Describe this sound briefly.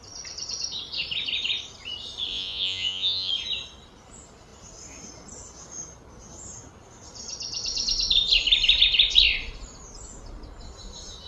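Birdsong.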